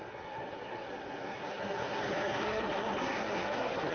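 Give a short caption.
Freightliner Class 66 diesel locomotive hauling a Network Rail engineering train of track machines past at close range.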